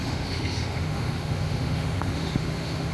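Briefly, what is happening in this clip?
Outdoor ambience: a steady low mechanical hum, like a distant engine.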